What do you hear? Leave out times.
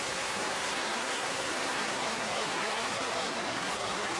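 Freefall wind rushing and buffeting over the camera microphone in a skydive: a loud, steady rush of noise.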